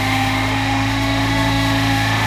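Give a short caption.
Backpack brush cutter's small petrol engine running at high speed.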